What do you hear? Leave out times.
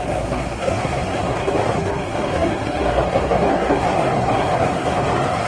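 Freight train of BNSF covered hopper cars rolling past steadily: the even noise of steel wheels running on the rails.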